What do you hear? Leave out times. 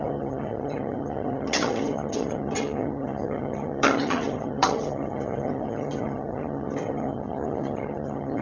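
Scattered clicks and knocks from the plastic joints and tubes of a three-tier clothes drying rack being handled and fitted together.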